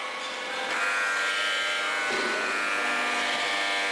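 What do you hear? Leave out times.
Zitai 420-ton aluminium high-pressure die casting machine running through its cycle: a steady mechanical hiss and hum from the hydraulics, with a few brief dips and swells in level.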